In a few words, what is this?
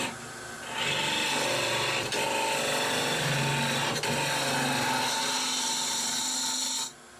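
wood lathe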